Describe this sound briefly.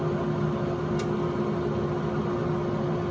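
Wood lathe running with a steady motor hum while a turning tool cuts a spinning wooden spindle: a rough scraping hiss of the cut that stops and starts again several times as the tool is lifted and brought back to the wood.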